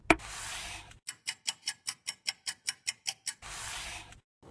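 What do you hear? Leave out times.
Silicone rolling pin rolling over soft dough on a wooden board.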